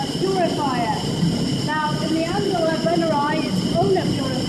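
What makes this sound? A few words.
machinery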